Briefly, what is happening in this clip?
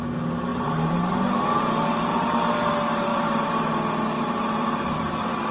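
Pampered Chef cooking blender running on its grind cycle, milling dry quick oats into flour.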